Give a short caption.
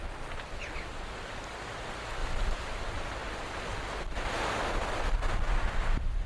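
Wind buffeting the microphone over the wash of a choppy sea.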